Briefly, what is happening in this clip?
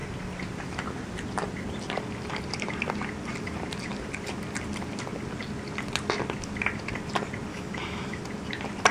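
Cats chewing raw chicken leg and thigh chunks with the bone and skin on: irregular wet smacks and sharp crunches and clicks of teeth on bone, a few of them louder, over a faint steady low hum.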